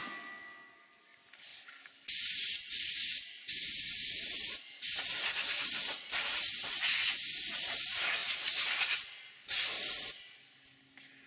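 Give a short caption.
Stanley Fatmax 2 HP lubricated vertical air compressor running, a steady hum with a hiss over it.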